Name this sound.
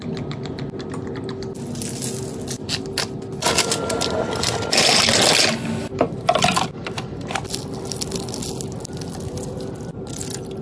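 food preparation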